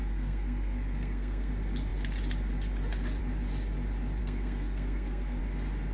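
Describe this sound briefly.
A steady low background hum throughout, with faint crisp rustles and creasing of paper as a sheet of origami paper is folded and pressed flat by hand.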